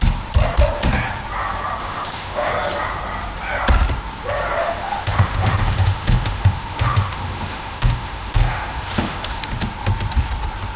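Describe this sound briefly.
Typing on a computer keyboard: irregular keystroke clicks and thuds, in short bursts with pauses between them.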